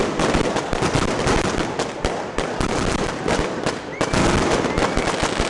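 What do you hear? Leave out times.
Zena Brocade Crown 49-shot 30 mm fireworks battery firing.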